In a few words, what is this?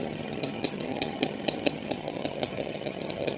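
dirt bike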